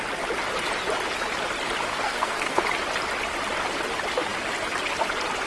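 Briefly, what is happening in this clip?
Mountain river flowing, a steady, even rush of water.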